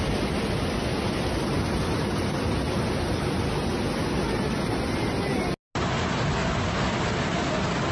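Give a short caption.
Floodwater rushing in a steady, loud, even roar of a muddy torrent.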